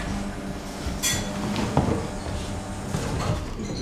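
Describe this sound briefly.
Café crockery and cutlery clinking over a steady low hum.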